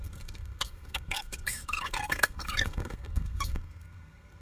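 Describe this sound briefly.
Handling noise of a plastic moss pole packed with sphagnum moss being set and pressed into potting mix: rustling and small clicks.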